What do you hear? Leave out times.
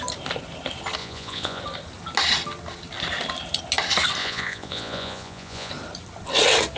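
Close-miked eating sounds: wooden chopsticks clicking and tapping against plastic trays and bowls, with wet chewing and handling of food.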